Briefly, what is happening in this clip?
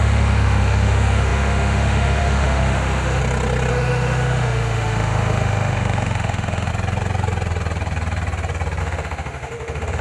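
Tractor diesel engine running hard as it pulls a loaded trolley, under enough load to lift the tractor's front wheels off the ground.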